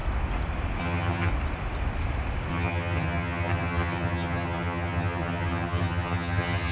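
Steady outdoor background rumble, heaviest in the low end, with a few faint bird chirps over it; it drops a little in level near the end.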